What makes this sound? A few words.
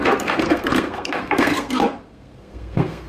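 cutlery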